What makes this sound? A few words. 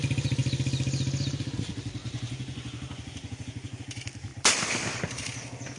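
engine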